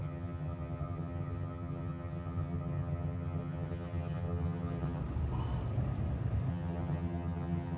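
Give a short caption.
A steady low hum, with a few faint clicks and taps of small metal parts being handled.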